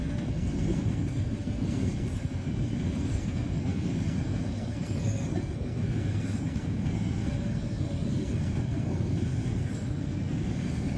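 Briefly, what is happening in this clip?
Train rolling past at close range: a loud, steady rumble of rail cars with the wheels clicking over the rail joints.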